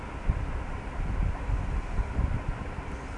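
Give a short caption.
Steady low rumbling background noise with no speech, uneven but without any distinct event standing out.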